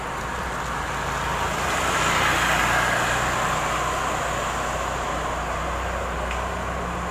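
A motorcycle passing close by: its engine and tyre noise swells to a peak about two and a half seconds in, then slowly fades as it moves away.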